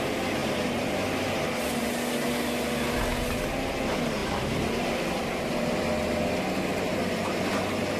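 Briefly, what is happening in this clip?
Forest harvester running steadily, its diesel engine and hydraulics working the crane and harvester head, with a wavering tone riding on the engine noise.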